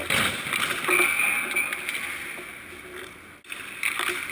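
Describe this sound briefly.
Hockey skate blades scraping and carving across the ice, broken by sharp cracks of sticks hitting pucks.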